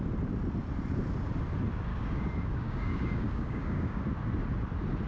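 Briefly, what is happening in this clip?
Steady wind rumble on the microphone over the road noise of a moving vehicle.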